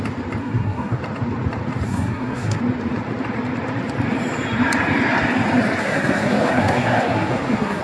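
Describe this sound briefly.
Steady rumble of wind and road noise while riding along a city street.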